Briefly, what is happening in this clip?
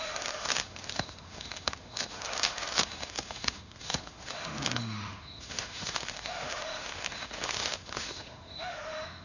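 Hands crinkling and tearing open a plastic courier mailer bag, in sharp rustles and rips.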